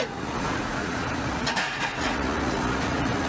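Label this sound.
spatula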